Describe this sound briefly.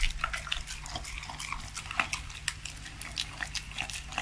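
A Labrador mix eating a soft, moist vegetable mash from a stainless steel bowl.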